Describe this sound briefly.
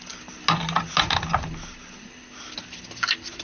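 Small aluminium pieces and metal tools clinking and tapping on a workbench, a string of short sharp knocks.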